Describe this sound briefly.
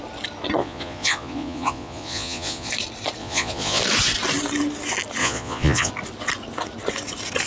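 Close-miked chewing and biting of fried pork, with many sharp crunchy clicks and wet mouth sounds.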